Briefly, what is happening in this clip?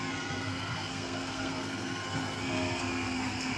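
Sonalika 750 RX tractor's diesel engine running steadily under load as it drives a maize forage harvester.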